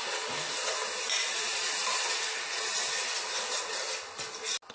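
Sugar, melted butter and a splash of water sizzling in a stainless steel pot on full heat while a metal slotted spatula stirs and scrapes the bottom, the sugar dissolving. The spatula knocks once about a second in, and the sound drops suddenly to a faint hiss near the end.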